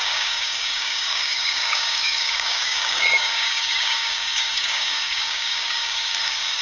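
Small screwdriver turning the tiny screws in a plastic calculator back case: faint scattered clicks and scrapes over a steady hiss.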